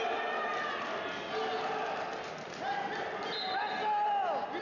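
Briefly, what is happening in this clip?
Coaches and spectators shouting over a wrestling bout, with thumps on the mat.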